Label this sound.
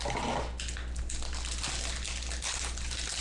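plastic wrapper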